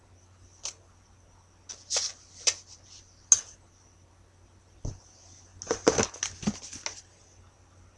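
Handling noise as a paper index card is put down and a plastic bottle is picked up close to the microphone: a few sharp clicks and rustles in the first half, then a denser run of clatter a little after halfway. A faint steady high hiss runs underneath.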